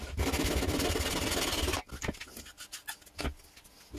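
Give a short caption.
Plywood and dowel pieces being handled, fitted together and set down on a hard surface: scattered light wooden knocks and clicks.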